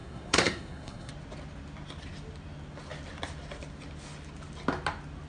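A small cardboard product box being handled and opened on a table: a sharp click about half a second in, a few light taps, then two clicks near the end, over a low steady hum.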